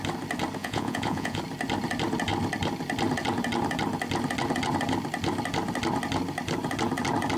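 Hand-cranked 1879 B. Eldredge Automatic sewing machine running, its mechanism making rapid, steady clicking.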